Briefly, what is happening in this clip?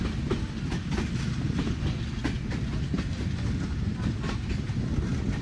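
Passenger train running at speed, heard from aboard: a steady low rumble of wheels on rails, with irregular clicks as the wheels cross rail joints.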